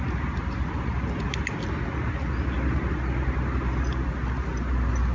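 A dog-training clicker gives one sharp double click, press and release, about one and a half seconds in, marking the dog holding position on a slack lead, the signal that a treat is coming. A steady low rumble runs underneath.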